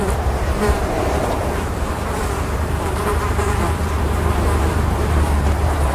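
Flies buzzing in a thick swarm, over a steady low hum.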